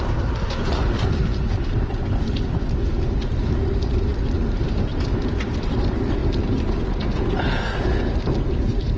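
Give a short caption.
Steady wind rumble on a bike-mounted GoPro microphone while cycling along a road.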